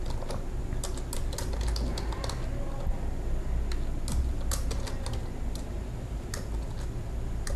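Typing on a computer keyboard: faint, irregular keystrokes coming in short runs as code is entered.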